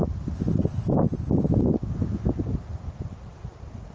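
Wind buffeting the microphone in irregular gusts, strongest in the first two seconds and dying down to a low rumble after that.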